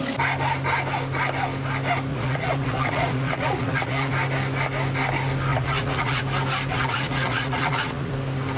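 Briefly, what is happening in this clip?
A plastic car tail-light cover being worked: rasping and rubbing against a motor-driven disc and hand tools. In the later part a motor hums steadily under quick, even rubbing strokes.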